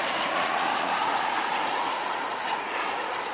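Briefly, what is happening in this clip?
Boeing 747 freighter's four jet engines running at taxi power as it rolls past.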